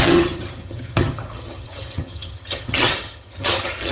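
A sheet of 12 mm plywood being handled and turned on its edge on the floor: a few knocks and scrapes of the board, the loudest right at the start, others about a second in and around three seconds in.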